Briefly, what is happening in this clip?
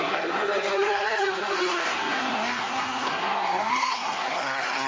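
Drift cars' engines revving hard, pitch rising and falling again and again as they slide, over the tyres squealing and skidding.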